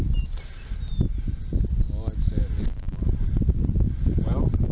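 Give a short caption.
Wind buffeting the camera's microphone: a loud, uneven low rumble.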